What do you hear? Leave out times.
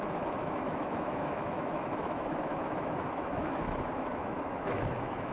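Steady road and wind noise from a moving car, picked up by a dashcam microphone.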